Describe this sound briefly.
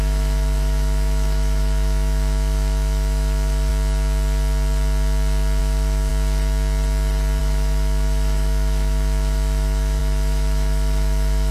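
Steady low electrical mains hum with a stack of overtones, unchanging throughout and with no other sound over it.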